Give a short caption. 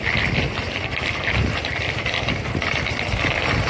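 Child's bicycle with training wheels rolling and rattling over a paved road: a dense run of small clicks and clatter.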